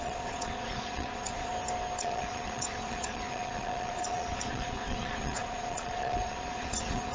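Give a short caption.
Two sharp cracks from neck joints being self-adjusted.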